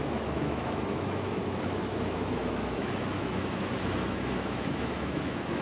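Strong storm wind blowing across the microphone: a loud, steady rushing noise with no pauses.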